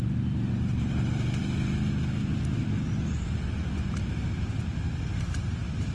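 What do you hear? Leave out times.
Quad bike (ATV) engines running, the engine note rising and falling as the throttle is opened and eased off.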